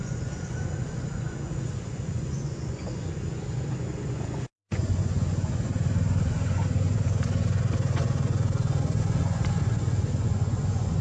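Steady low outdoor background rumble with hiss, cutting out for an instant about four and a half seconds in and coming back a little louder, with two short sharp clicks near the end.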